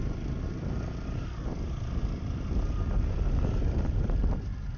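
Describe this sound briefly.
Honda Mega Pro single-cylinder four-stroke motorcycle engine running at low speed over a rough, freshly cut dirt road, with rumble and knocks from the bumpy ground.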